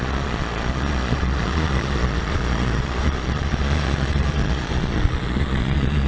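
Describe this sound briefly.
Motorcycle under way, heard from the bike's own camera: wind buffeting the microphone over the running engine.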